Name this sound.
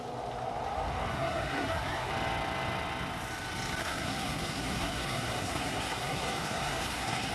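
lapidary polisher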